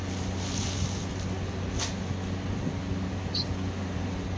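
Clear plastic packaging crinkling and rustling as a folded cloth suit is drawn out of it and unfolded, with one sharp crackle about two seconds in. Under it runs a steady low electrical hum.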